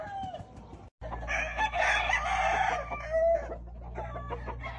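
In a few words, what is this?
rooster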